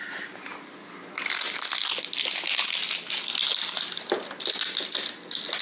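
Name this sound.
crinkling material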